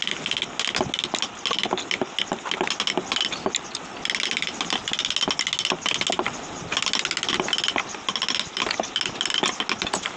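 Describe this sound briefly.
Wooden-handled carving gouges clicking and clattering as they are picked up and laid down on a carved wooden panel, in many quick sharp knocks.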